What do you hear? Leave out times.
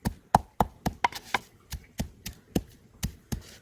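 Wooden pestle pounding garlic in a clay mortar.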